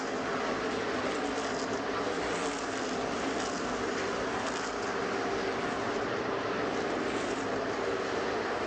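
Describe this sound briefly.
NASCAR stock cars' V8 engines running at full throttle around the oval, a loud steady drone with cars passing one after another.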